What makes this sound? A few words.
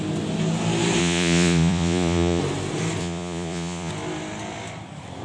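vehicle engine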